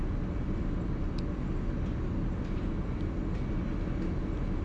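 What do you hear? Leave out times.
Steady low drone of a ship's running machinery with a constant hum. A few faint, scattered clicks from small tools touching the metal sensor block.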